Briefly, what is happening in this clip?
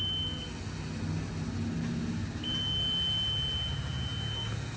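Haulotte 5533A electric towable boom lift moving its boom.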